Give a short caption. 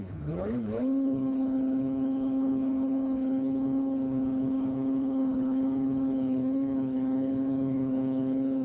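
Polaris Khaos 9R snowmobile's two-stroke engine under throttle.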